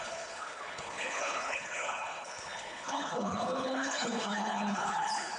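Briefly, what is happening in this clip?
A basketball being dribbled and bounced on the court floor during live play, under players and spectators calling and shouting.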